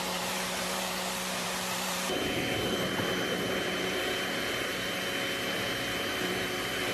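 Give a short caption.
Electric pressure washer running: a steady motor hum under the loud hiss of the high-pressure spray striking wood decking and concrete.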